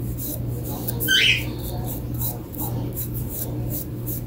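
A pet bird chirping once, briefly, about one and a half seconds in, over a faint steady low hum.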